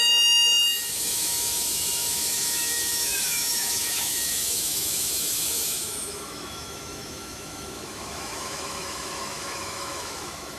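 Steady, loud rush of compressed air and abrasive from shotblasting, with a loud high whistle in the first second. About six seconds in the hiss loses its top end and sounds duller.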